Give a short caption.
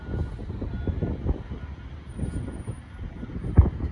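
Rear-loading garbage truck's engine running as the truck pulls slowly forward, an uneven low rumble.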